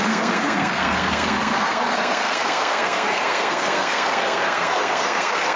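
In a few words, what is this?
applause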